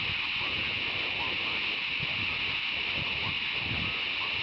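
Air traffic control radio channel open with a steady band of static hiss and no clear words. The hiss switches on and off abruptly, the way a radio transmission keys up and drops. A faint low jet-engine rumble runs underneath.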